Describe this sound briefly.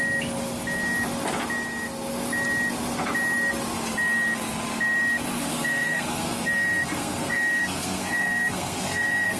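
Heavy diesel machinery running: a Komatsu crawler excavator and bulldozer, with a backup alarm beeping at an even, steady pace over the engine drone.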